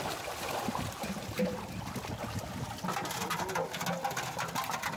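Water splashing and slapping as a crowded mass of Thai pangas fingerlings thrash in a seine net at the pond surface, with the sharp splashes coming thicker after about three seconds.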